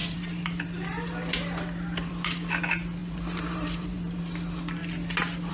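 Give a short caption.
Irregular sharp clicks, about eight of them, of pliers and a diode's wire leads tapping against a TV power-supply circuit board as the leads are pushed through its holes, over a steady low hum.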